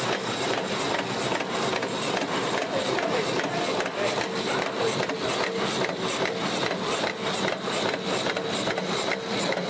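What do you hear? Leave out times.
Screw-making machinery running: a fast, regular mechanical clatter of repeated metal strokes.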